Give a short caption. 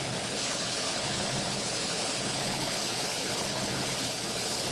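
A knife blade being ground on a treadmill-motor-driven 2x72 belt grinder: steel hissing steadily against the running abrasive belt at the cast aluminum contact wheel, over the hum of the motor and belt.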